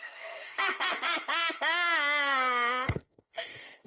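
A woman laughing hard: a few quick high-pitched laughs, then one long, drawn-out laugh that slowly falls in pitch, cut off by a sharp thump about three seconds in.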